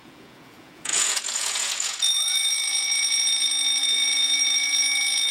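A row of dominoes clatters down for about a second. Then an electric alarm bell starts ringing continuously, with the steady hum of a small air pump as its motor comes up to speed, inflating a balloon.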